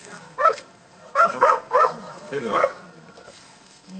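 A dog barking about five times in quick succession, short sharp barks in the first three seconds.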